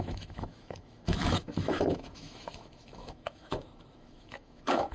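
A cardboard trading-card box being unsealed and opened by hand: scraping and rustling of the band and box in a few short bursts, two light clicks, and a sharp scrape near the end as the lid comes off.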